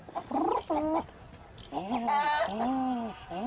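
A man imitating a pigeon's cooing with his voice: throaty coos, two short rising ones about half a second in, then a run of longer arched coos.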